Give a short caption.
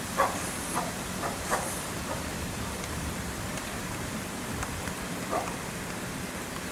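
Steady background hum with a few scattered sharp calls.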